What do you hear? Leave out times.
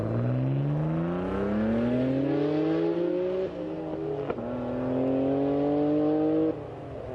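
Nissan Skyline R34 GT-R's 2.6-litre twin-turbo straight-six through an aftermarket Tomei exhaust.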